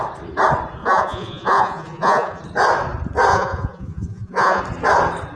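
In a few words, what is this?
dog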